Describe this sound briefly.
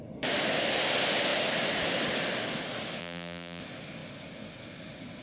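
Small model jet turbine engine running on the ground.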